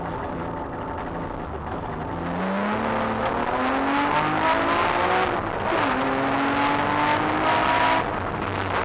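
BMW E36's engine heard from inside the cabin, accelerating hard. Its pitch climbs, drops sharply at an upshift about five and a half seconds in, climbs again, then falls near the end.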